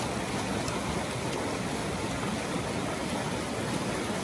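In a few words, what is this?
stream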